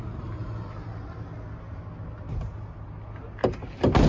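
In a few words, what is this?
truck door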